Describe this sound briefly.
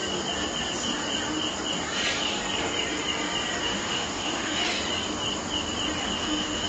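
Cricket chirping in a steady, fast, evenly pulsed high trill over a faint constant hiss.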